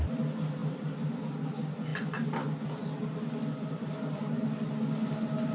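Short, high-pitched falling chirps repeating about once a second over a low steady hum, with a few soft clicks about one and a half seconds in.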